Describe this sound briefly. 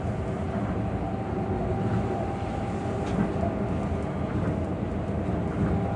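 Tokyo Monorail 2000 series train running, heard from inside the car: a steady running noise with faint steady tones in it and occasional light ticks.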